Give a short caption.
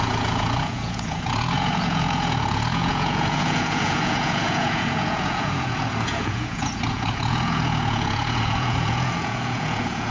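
Kubota tractor's diesel engine working under load as it pushes loose soil with its front blade, the engine note rising and falling as it works. A few sharp clanks come from the tractor and its implements.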